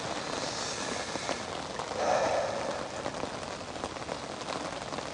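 Heavy rain falling steadily on a fishing umbrella, a dense hiss of drops with water running off its edge, swelling briefly louder about two seconds in.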